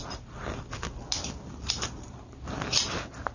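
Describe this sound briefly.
Steel grooming scissors snipping dog fur around a paw.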